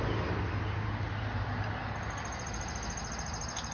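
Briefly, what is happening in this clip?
A tobacco pipe being lit and puffed with a lighter.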